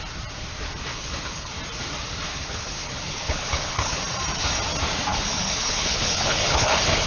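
Hunslet Austerity 0-6-0 saddle-tank steam locomotive drawing a train of coaches past: a noisy hiss and rumble growing louder as it comes near, with a few short knocks.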